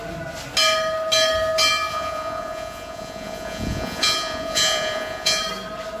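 Shrine bells struck by hand six times, in two groups of three about half a second apart, each strike ringing on over the lingering hum of the bells.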